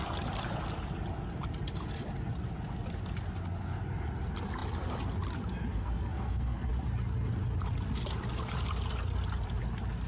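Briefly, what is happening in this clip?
Wind rumbling and gusting on the microphone.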